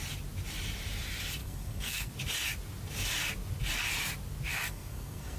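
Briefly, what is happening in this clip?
Flat brush spreading thick gouache paint across cardboard.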